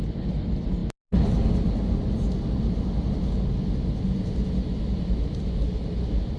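Airbus A320 jet airliner rolling along the runway, heard from inside the cabin: a loud, steady low rumble of engines and wheels. The sound cuts out completely for a fraction of a second about a second in.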